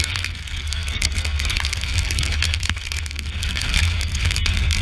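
Strong wind buffeting the deck-mounted camera's microphone with a constant low rumble, while water droplets patter and crackle on the camera housing, on a yacht driving hard through rough seas.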